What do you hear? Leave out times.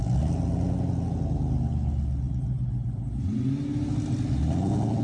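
Ford Mustang GT V8 with a six-speed manual and Jeep Grand Cherokee SRT V8 revving repeatedly at a standing start.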